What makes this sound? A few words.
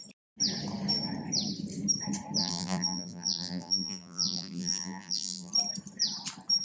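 bird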